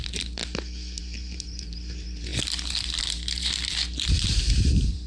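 Clear plastic zip-lock bags of wax melts crinkling as they are handled, in a few short bursts.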